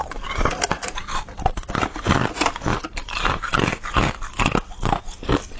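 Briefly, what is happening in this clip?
Hard-frozen ice being bitten and chewed close to a clip-on microphone: many sharp crunches and cracks in quick succession as the ice breaks between the teeth.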